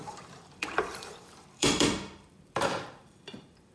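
A handful of sharp knocks and clinks against a stainless steel cooking pot on the stove, each ringing briefly. The loudest is a quick pair about two seconds in.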